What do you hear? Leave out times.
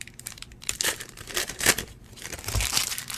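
Donruss Optic basketball card pack wrappers being torn open and crinkled by hand, in two spells.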